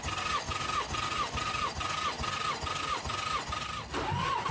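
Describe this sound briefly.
Starter motor cranking a Nissan VG30DE V6 that has all its spark plugs out and the fuel pump disabled, so it spins over evenly with a rhythmic whine and never fires, as it is turned over for a compression test.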